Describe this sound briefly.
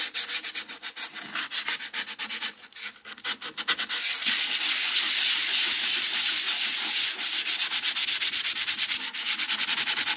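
Hand sanding a flat wooden board with a sanding disc on a round backing pad, rubbed rapidly back and forth in long runs broken by a few short pauses.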